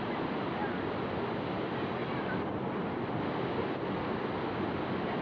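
Steady, unbroken rushing of water, an even noise with no separate splashes or breaks.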